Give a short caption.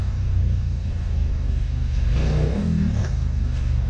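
Adventure motorcycle engine ridden off-road on a loose gravel track, heard from the rider's position, revving up and easing off again and again as it accelerates and slows.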